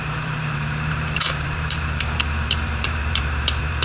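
Light clicks of a computer mouse, one short scratchy burst about one and a half seconds in, then a run of soft clicks about three a second, over a faint steady low hum.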